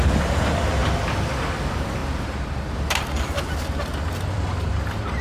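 Plastic wheels of a Bruder MACK Granite toy truck and its low-loader trailer rolling as it is pushed by hand: a steady low rumble, with one sharp click about two and a half seconds in.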